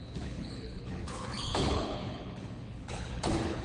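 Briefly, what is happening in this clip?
Squash ball being struck by racquets and slapping off the court walls during a doubles rally.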